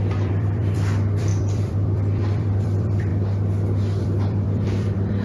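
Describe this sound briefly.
A steady low hum, with faint soft splashes of thick soup being ladled from a pot into a bowl.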